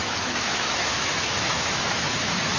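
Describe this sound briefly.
Steady, even outdoor hiss.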